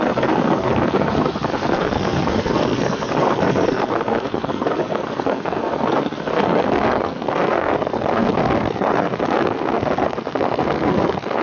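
Wind buffeting the onboard microphone of a Twinstar II model airplane in flight: a loud, rough, fluctuating rush with no clear motor tone.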